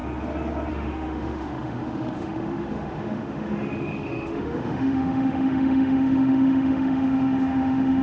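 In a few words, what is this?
vehicle engine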